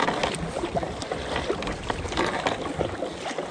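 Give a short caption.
Kayak paddle strokes.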